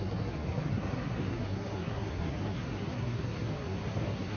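Steady rush of water pouring out of an overflowing lake, an even, unbroken noise.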